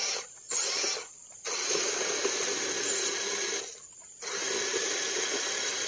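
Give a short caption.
Electric drive motor and gearbox of a radio-controlled 4x4 rock crawler whining in throttle bursts.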